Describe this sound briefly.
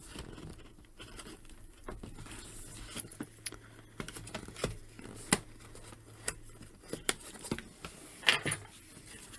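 Cardboard box being worked open by hand.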